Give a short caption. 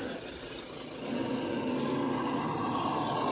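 Simulated diesel engine of a remote-controlled model truck and bus, rising and falling in pitch through repeated revs, with a few short sharp sounds in between.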